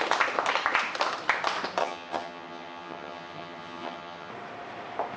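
A small group of people clapping, dying away about two seconds in. After it a steady hum remains, with a couple of faint clicks.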